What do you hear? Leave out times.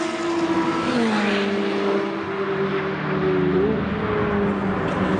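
Race car engines at high revs, their pitch dropping in a series of distinct steps as the cars downshift, one after another.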